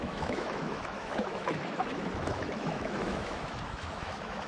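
Kayak paddle strokes: the blades of a double-bladed paddle dipping and splashing, with water sloshing and trickling around the hull in a steady wash.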